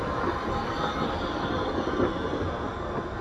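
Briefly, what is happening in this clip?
DR class 86 steam tank locomotive 86 1744-1 rolling past at close range: a steady, noisy rumble of wheels on rail with a light high squeal.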